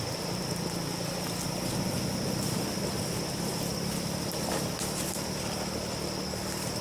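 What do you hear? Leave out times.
Steady high-pitched insect chorus in the forest.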